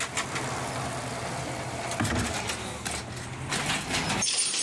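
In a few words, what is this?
garbage truck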